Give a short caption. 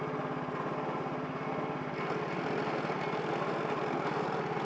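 Motor of a sugarcane juice press running steadily while cane stalks are crushed through its rollers.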